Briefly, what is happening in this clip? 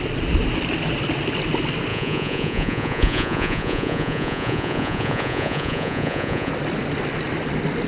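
Creek water rushing steadily at the foot of a waterfall running high after heavy rains.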